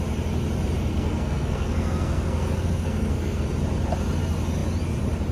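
Compact excavator's diesel engine running steadily at a constant pitch under hydraulic load while its tiltrotator bucket dumps sand and is tilted.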